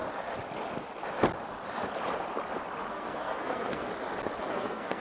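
Steady rush of water in a mountain stream, with a single sharp click about one and a half seconds in.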